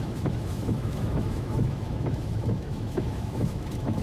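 Hurricane-strength wind buffeting the microphone: a continuous low rumble broken by frequent irregular gust thumps.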